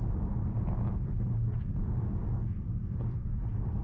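Steady tyre rumble and wind noise inside the cabin of a Voyah Free electric SUV cruising at motorway speed.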